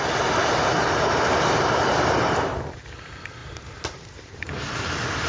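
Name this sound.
blowpipe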